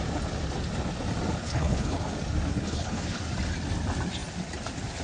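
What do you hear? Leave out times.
Pickup truck engines running under load as one pickup tows a Toyota Hilux up out of a river by strap, with a steady low rumble.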